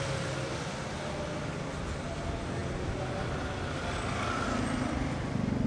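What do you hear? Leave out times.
Motorbikes passing close by on a street, engines running.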